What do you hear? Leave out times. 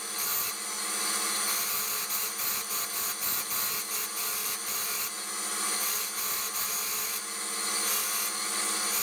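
TR Maker belt grinder running with a steel hammer head held against the abrasive belt.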